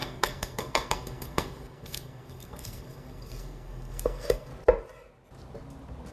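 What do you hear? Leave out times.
Knife cutting into a roasted rack of lamb on a cutting board: a run of irregular clicks and taps of the blade against the board.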